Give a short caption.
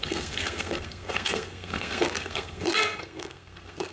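Crispy fried sweet potato chips being bitten and chewed.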